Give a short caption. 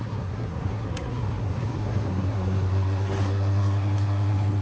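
Caterpillar C-15 ACERT diesel of a 2005 Peterbilt 379 running under load on the road, heard from inside the cab as a steady low drone.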